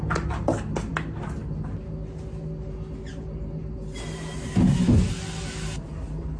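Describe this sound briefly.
Light kitchen handling sounds from utensils and a glass dish during tiramisu assembly.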